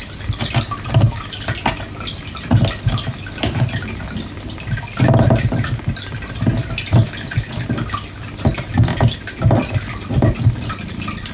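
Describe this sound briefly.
Siberian kittens suckling from their mother, making quiet, irregular wet clicks and smacks.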